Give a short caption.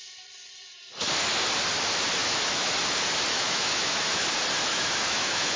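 Nitrous oxide hybrid rocket motor firing on a static test stand. It starts with a hiss carrying whistling tones.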